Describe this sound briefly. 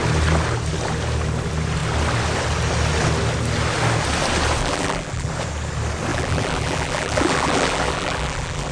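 Steady low drone of a formation of propeller planes flying over, mixed with wind noise on the microphone.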